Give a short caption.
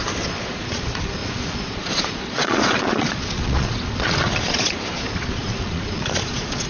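Kindling and thin wood splits being set by hand on the firebrick floor of a kiln firebox: light clatters and rustles.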